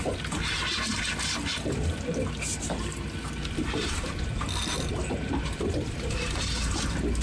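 Water sloshing and splashing against a boat's hull, with a low wind rumble on the microphone.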